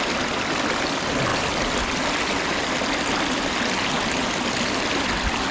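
River current rushing and splashing over rocks at the water's edge: a steady, even wash of moving water.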